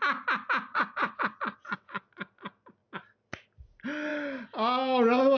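Laughter in quick 'ha-ha' pulses that slow down and fade over about three seconds, followed by a single sharp click and then a voice near the end.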